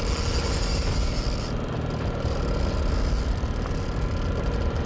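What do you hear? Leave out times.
Boat engine running steadily at trolling speed, a loud low rumble.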